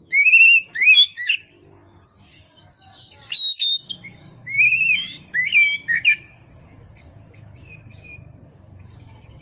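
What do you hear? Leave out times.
Oriental magpie-robin singing.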